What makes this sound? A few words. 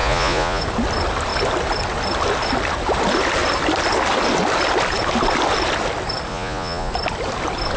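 water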